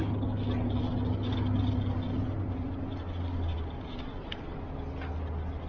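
Inside a city bus under way: the engine and drivetrain running with a steady low drone over road noise.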